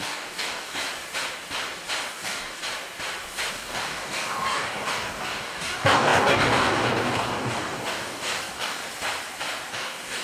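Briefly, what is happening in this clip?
SY-class 2-8-2 steam locomotive hauling a coal train.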